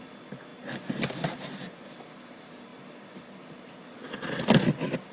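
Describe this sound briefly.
Stainless steel Spyderco Delica folding knife slitting the packing tape and cardboard of a box, in short scratchy cuts.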